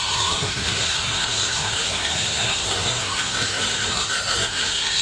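Burning Ford F-150 pickup truck: the fire gives a steady roar and hiss, with faint high whistling tones coming and going.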